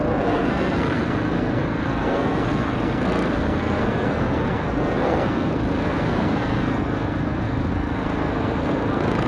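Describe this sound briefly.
Motorcycle riding at speed: loud, steady wind rush on the bike-mounted microphone with the engine's drone underneath. Well into the ride it slows and goes much quieter.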